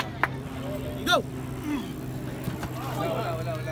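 A referee shouts "Go!" once, sharply, to start an arm-wrestling bout, and men's voices call out a couple of seconds later, over a steady low hum.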